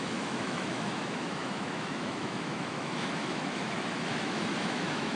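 Ocean surf washing onto a sandy beach: a steady, even rush of noise.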